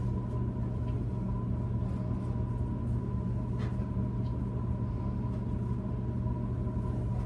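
A steady low mechanical hum with a thin, high steady whine over it, and a faint tick about three and a half seconds in as plaster investment is scooped into the bowl on the scale.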